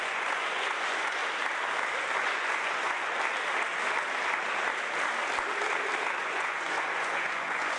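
Audience applauding steadily, a dense clapping from many hands.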